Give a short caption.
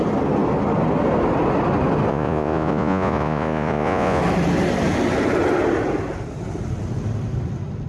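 High-pressure water spray from a PDQ LaserWash 360 Plus touch-free car wash drumming on the car, heard from inside the cabin.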